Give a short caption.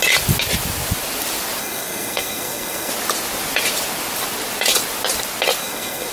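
Spatula clinking and scraping against a wok as fried eggs and pork are scooped out onto a plate: about a dozen short, sharp knocks scattered through.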